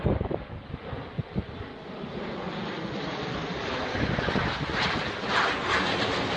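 Jet noise from the Red Arrows' formation of BAE Hawk jets passing overhead, a broad rushing roar that grows steadily louder and then cuts off suddenly at the end. A few low thumps of wind on the microphone come in the first second or so.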